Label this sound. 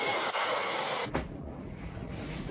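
vacuum cleaner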